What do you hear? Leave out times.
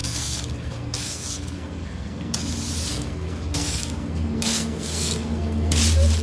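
A handmade broom of bundled stiff kepompon plant stems sweeping a bare concrete floor.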